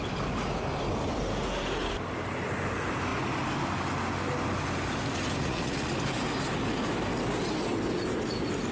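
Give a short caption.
Heavy diesel trucks, including a container semi-trailer, driving past close by one after another: steady engine drone with tyre and road noise.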